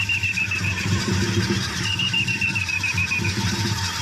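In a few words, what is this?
whistle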